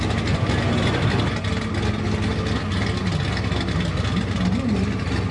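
Twin-turbo big-block V8 of a 1971 Chevrolet Impala running at a steady idle, with a few light throttle blips that rise and fall in pitch around the middle.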